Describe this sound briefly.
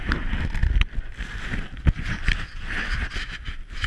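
Handling noise from a camera being moved about: irregular knocks and rustles against the microphone over a steady rumble and hiss of wind on the mic.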